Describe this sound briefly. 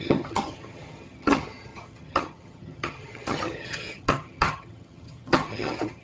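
Two metal spoons clicking and scraping against a plastic tub while croquettes are rolled in beaten egg: a string of light, irregular taps and knocks.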